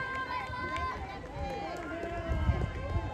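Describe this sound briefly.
Voices of people calling out across an outdoor pool.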